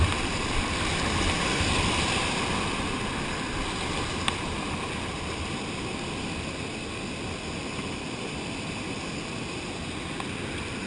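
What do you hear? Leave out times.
Steady rush of whitewater rapids heard from a kayak, with a few short knocks and splashes.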